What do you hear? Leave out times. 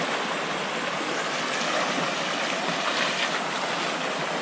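Shallow, rocky mountain stream running steadily: a constant rush of water flowing over stones.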